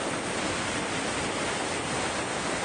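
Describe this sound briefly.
Steady rush of water pouring down a waterfall.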